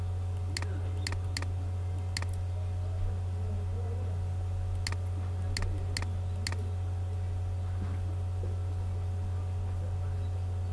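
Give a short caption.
Computer mouse clicks.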